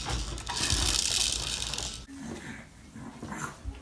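A bright hiss-like rushing noise for about two seconds, then, after a sudden drop in level, the faint sniffing and breathing of a dog nosing at a baby.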